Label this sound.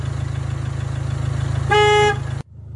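truck horn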